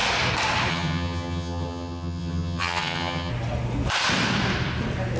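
Baseball batting practice in an indoor cage: sharp cracks of the bat meeting pitched balls, with balls hitting the cage, about five sharp impacts spaced unevenly, each with a short echoing tail. A steady low hum sits underneath.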